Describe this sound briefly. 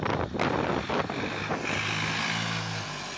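A farm tractor's diesel engine works hard as the tractor slides round in the snow.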